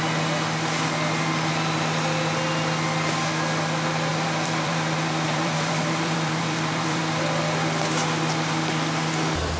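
A steady mechanical hum with a few held tones that gets fuller and deeper about nine seconds in.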